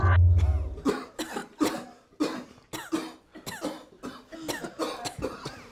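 A loud, deep rumble that cuts off about half a second in, then people coughing repeatedly in short fits, as from smoke after a blast.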